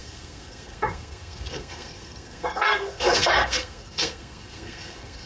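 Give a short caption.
Heavy metal weight plates clanking and scraping together as they are handled.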